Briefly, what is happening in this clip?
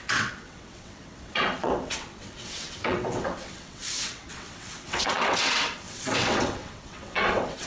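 Long thin wooden rolling pin rolling and rubbing over a glass tabletop while thin yufka dough is wound onto it and spread by hand.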